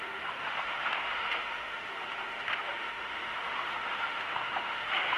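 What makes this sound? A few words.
water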